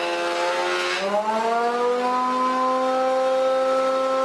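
Jet JJP-8BT jointer/planer's 13-amp motor and cutterhead pulled down in pitch by a deep planing cut through mahogany. About a second in, the cut ends as the board leaves the planer, and the motor winds back up to full speed. It then runs on as a steady, unloaded whine.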